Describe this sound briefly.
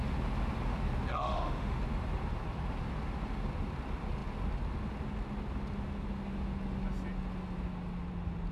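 Turbocharged BMW M50 straight-six heard from inside the E30's cabin, pulling hard under load on a road-tuning run.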